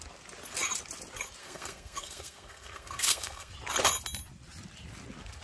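Wind buffeting the microphone in a steady low rumble, with several loud swishing rustles and light clinks of tent fabric and gear being handled in a rainstorm.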